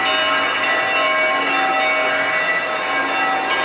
Mistrzejowice Bus Depot, Kraków, Poland - (881) Bells
Recording of bells from near church caught accidentally while passing through bus depot.
Recorded with Olympus LS-P4
województwo małopolskie, Polska